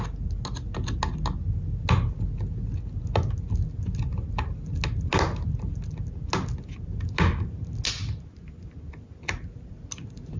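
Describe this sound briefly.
A small screwdriver driving tiny screws into a cover plate on a plastic security camera housing. Irregular light clicks and taps of the tool, screws and plastic.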